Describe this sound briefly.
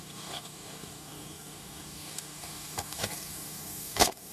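Pneumatic roofing nailer driving nails through asphalt shingles.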